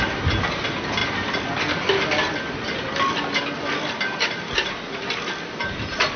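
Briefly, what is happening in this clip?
Light metallic clicks and ticks of a hand tool working a metal fitting on a sailboat mast.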